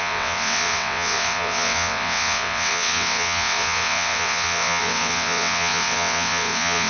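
Aerosol can of black spray paint hissing as paint is sprayed onto a ceiling panel. It is broken by a few brief pauses in the first three seconds, then runs as one steady hiss.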